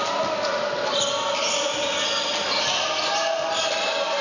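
A basketball bouncing on the court during a game, with voices.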